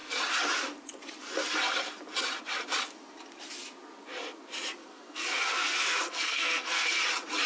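Shoulder plane cutting along the bottom edge of a curved wooden panel, trimming it down to a marked reference line: a series of rasping strokes, with a short pause in the middle.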